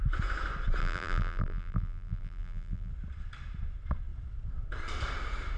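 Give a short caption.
Airsoft gunfire in a bare concrete room: scattered sharp pops and knocks.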